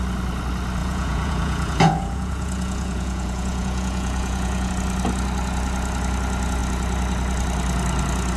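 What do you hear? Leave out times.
Ford 4610 tractor's three-cylinder engine running steadily as the tractor drives.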